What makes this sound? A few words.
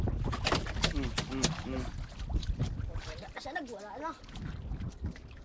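wind noise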